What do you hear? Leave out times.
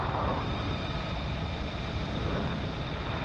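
Military jet aircraft passing overhead.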